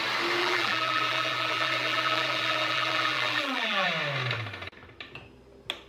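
Electric mixer grinder's small chutney jar running at full speed, grinding hog plums with dried red chillies. A little over three seconds in it is switched off and the motor winds down, its pitch falling over about a second. A few sharp clicks near the end.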